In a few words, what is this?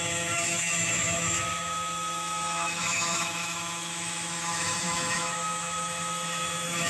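CNC router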